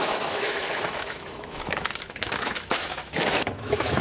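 Plastic food wrapping crinkling and rustling as it is handled, loudest in the first second or so. This is followed by scattered knocks and clatter as containers are shifted in a lower kitchen cabinet.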